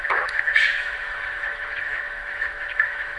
Gaarden-Ost, Kiel, Deutschland - Underwater Kiel Harbor, Germany
Kiel harbor, Germany, Underwater recording
Zoom H6 recorder, jrf D-series hydrophone
Some strange 10 kHz hiss but it's not the microphone because it only occurs on these harbor recordings.
29 October, 23:02